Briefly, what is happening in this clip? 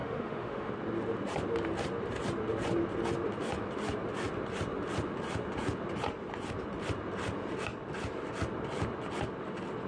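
Brush scrubbing a printed circuit board: a fast, irregular run of short scratchy strokes over a steady background noise.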